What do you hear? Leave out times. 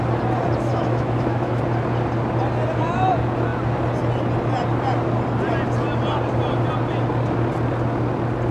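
Distant, indistinct voices of players and spectators calling out during a soccer game, over a steady low hum that runs throughout.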